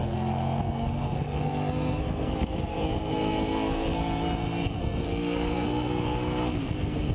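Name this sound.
motorcycle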